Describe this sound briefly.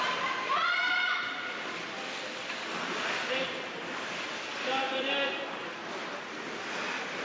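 Ice hockey game heard from the stands of an echoing arena: spectators' voices and shouts over steady hall noise.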